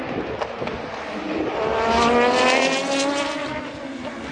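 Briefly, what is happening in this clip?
Toyota GR Supra GT500 race car, a turbocharged 2-litre four-cylinder, accelerating and braking past on track at racing speed. The engine note climbs and drops repeatedly through gear changes.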